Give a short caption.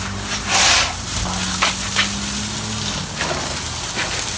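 Food on a charcoal grill sizzling faintly.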